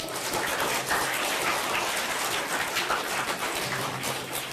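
Audience applauding: many hands clapping at once, starting suddenly and keeping up a dense patter.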